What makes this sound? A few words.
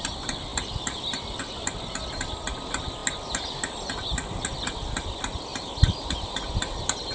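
wind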